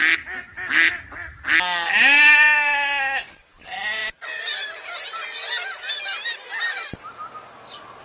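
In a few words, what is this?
animals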